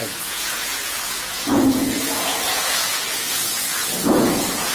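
Steady hiss of running water, with two short louder sounds about two and four and a half seconds in.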